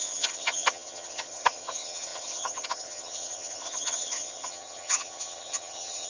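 Knife peeling and slicing a green papaya on a wooden chopping board: irregular sharp clicks and taps of the blade against the fruit and board.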